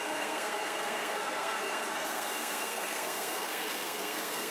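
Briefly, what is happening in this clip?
Handkerchief tissue paper machine line running: a loud, steady mechanical clatter of its rollers and folding units.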